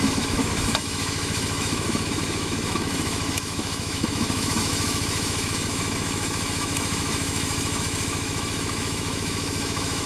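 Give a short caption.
Small engine of a motorised corn sheller running steadily.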